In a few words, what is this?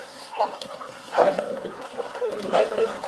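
dog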